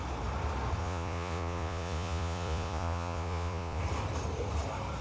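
Open-top freight wagons of a passing freight train rolling by on the adjacent track: a steady low rumble of steel wheels on rail.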